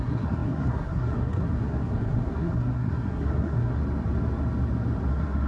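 Steady low engine and road rumble of a vehicle heard from inside its cabin while driving.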